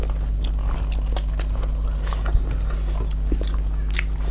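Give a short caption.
Close-miked eating of snail curry.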